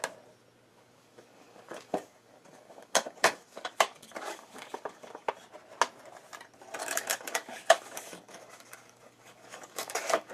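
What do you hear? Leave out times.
Cardboard Funko Pop box being handled and opened by hand: scattered taps, clicks and scrapes of the cardboard, bunched in a few short flurries.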